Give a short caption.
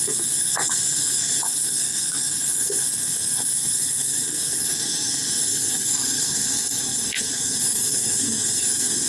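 Steady high-pitched insect chorus, a shrill continuous drone, with a few short sharp clicks scattered through it.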